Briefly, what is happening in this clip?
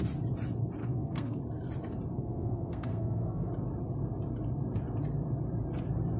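Steady low engine and road rumble heard inside a moving car's cabin, with scattered light clicks and rattles.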